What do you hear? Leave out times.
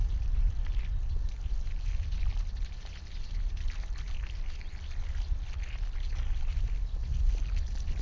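Water from a garden hose's watering wand pouring and splashing onto the soil around young vegetable plants.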